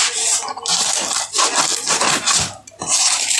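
Cardboard and paper parcel wrapping being torn and crumpled by hand, in a series of irregular rips and crinkles with short pauses between them.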